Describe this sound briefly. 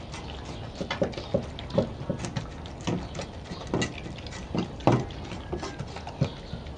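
Two golden retrievers eating from their bowls.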